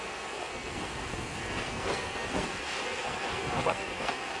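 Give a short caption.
Hiroden 3100-series articulated tram running with the hum of its nose-suspended traction motors, rising in pitch as it gathers speed, and wheels clicking over the rail joints.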